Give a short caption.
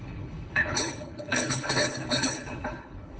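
Steel camshaft clinking and scraping against the engine block as it is slid into its bores and turned by its timing gear. Sharp metallic clinks come in three clusters.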